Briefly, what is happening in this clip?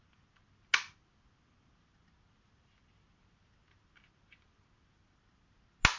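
Pieces of a hand-held shape-shifting puzzle cube being folded into new shapes. Faint ticks and rustles come from the pieces and fingers.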